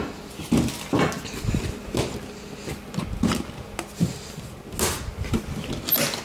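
A baritone horn's hard case being handled: a series of sharp, uneven knocks and clicks from the lid and latches.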